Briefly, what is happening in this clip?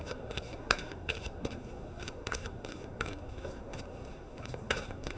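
A deck of tarot cards being shuffled by hand: irregular crisp clicks and slaps of card edges.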